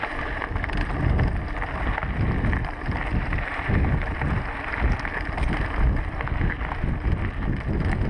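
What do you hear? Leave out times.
Wind buffeting the microphone as a mountain bike descends a rocky gravel trail, with the tyres crunching over loose stones and the bike rattling over bumps throughout.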